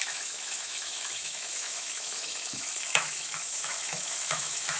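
Green chillies frying in hot oil in a frying pan, a steady sizzle while a spoon stirs them, with one sharp click about three seconds in.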